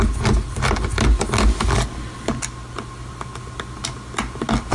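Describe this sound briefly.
Precision screwdriver clicking and ticking as it turns small captive screws out of a MacBook's metal access bracket, in three runs of rapid clicks with short pauses between them.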